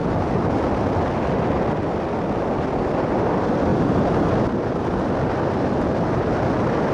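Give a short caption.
Motorcycle riding at steady speed, heard from a camera mounted on the bike: a continuous rush of wind on the microphone mixed with engine and road noise.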